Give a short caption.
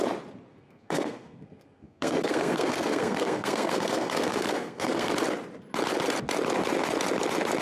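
Rapid, overlapping gunfire from several HK416-pattern rifles firing strings of shots on a ship's deck.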